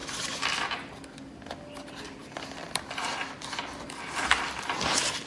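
Paper rustling as a book page is handled, with a louder, quick run of crinkles and flicks near the end as the page is turned.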